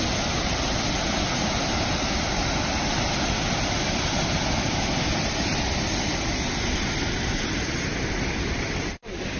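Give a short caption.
Water rushing out of the Agoyán dam's open gates into the river below: a steady, even rush of white water.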